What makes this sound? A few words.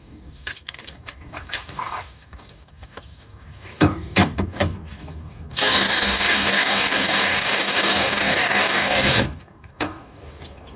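cordless ratchet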